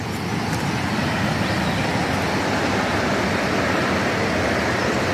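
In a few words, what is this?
ambient noise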